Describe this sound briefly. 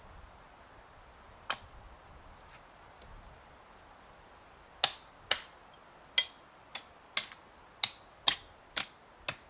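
Sharp, crisp knocks and cracks of dry wood as a dead pine pole is trimmed by hand with a small hatchet.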